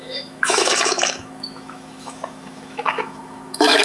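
A sip of wine taken from a glass with a short noisy draw about half a second in, then a louder splashy burst near the end as the wine is spat into a stainless steel cup.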